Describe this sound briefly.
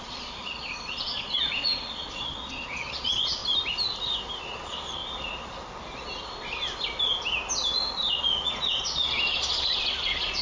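Wild birds chirping and calling in repeated clusters of short, high notes, over faint steady outdoor background noise.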